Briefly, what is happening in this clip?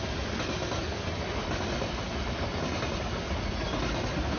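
Freight train cars (tank cars and covered hoppers) rolling past close by, with a steady sound of wheels running on the rails.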